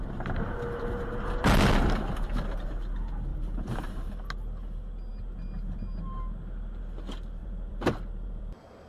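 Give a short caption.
Vehicle engine and road noise heard from inside the cab on dashcam recordings.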